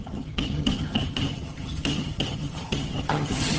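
Chalk writing on a blackboard: a string of faint, sharp taps, with a short soft scrape near the end.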